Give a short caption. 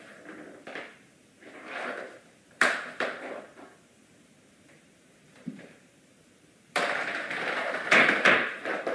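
Plastic ball-in-track cat toy rattling and clattering as a bobcat bats at it and the ball inside.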